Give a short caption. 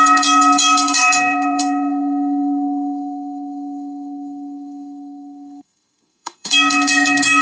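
US&S teardrop railroad crossing bell, an electric bell whose solenoid-driven striker hammers the gong in rapid, even strokes.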